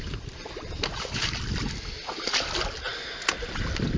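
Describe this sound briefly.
Someone in waders clambering over fallen logs and dead branches in shallow water: scattered sharp snaps and knocks of wood, rustling and sloshing water, with some low wind rumble on the microphone.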